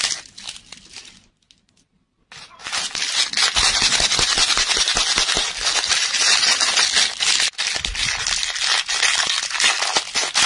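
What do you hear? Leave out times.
Hands unwrapping a foil-wrapped candy: irregular crinkles and quick clicks of thin foil.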